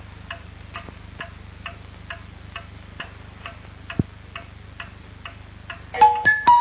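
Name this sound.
clock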